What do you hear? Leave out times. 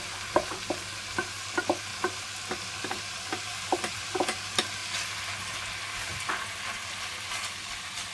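Minced meat sizzling steadily as it browns in a hot pot, with frequent light knocks and scrapes from a wooden spatula stirring and breaking it up.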